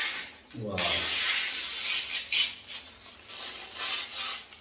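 Plastic wrapping rustling and crinkling in a run of scratchy handling noises as it is pulled off a home-theatre centre speaker, dying away near the end.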